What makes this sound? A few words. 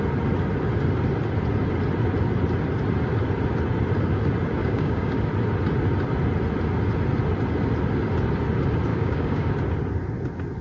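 car blower fan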